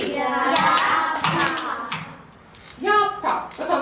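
A group of young children's voices together with hand claps. The sound dips briefly past the middle, then one child's voice rises clearly about three seconds in.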